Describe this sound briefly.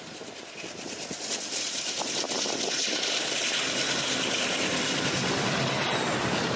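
A WDM-3A Alco diesel locomotive approaches and passes at speed.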